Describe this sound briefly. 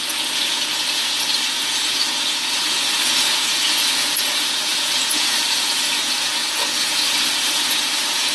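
Chicken pieces browning in oil in a frying pan: a steady sizzle, with a few faint ticks.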